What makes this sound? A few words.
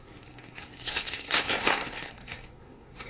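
foil wrapper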